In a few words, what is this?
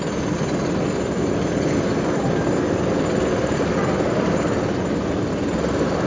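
water fountain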